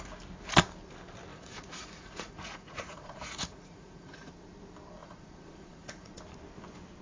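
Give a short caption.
Kitchen handling sounds.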